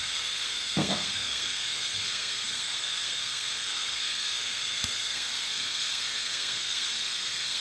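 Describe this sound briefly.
Steady hiss of background noise.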